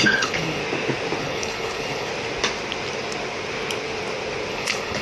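Metal spoon tapping against a plate, a couple of small clicks near the end, over a quiet steady room hum.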